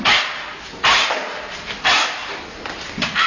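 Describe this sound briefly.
Remote-control toy forklift's small electric motors and plastic gearing whirring in a series of short, sudden bursts.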